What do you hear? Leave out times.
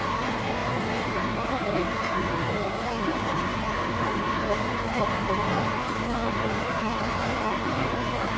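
Weight-shift microlight trike's engine and propeller running steadily, loud and close, with a constant whine over wind rush in the open cockpit.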